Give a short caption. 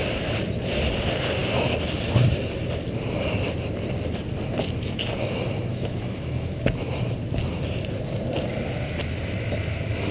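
Low steady rumble of handling and wind noise on a body-worn GoPro Hero 2 as the wearer walks, with a few faint knocks.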